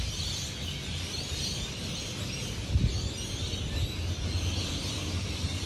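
A large flock of birds calling together in the trees, a dense, continuous high chatter, over a low rumble of street traffic. A brief low thump about two and a half seconds in.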